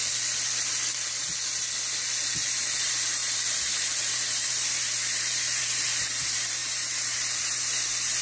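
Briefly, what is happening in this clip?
Bone-in steaks sizzling steadily in hot oil in a frying pan.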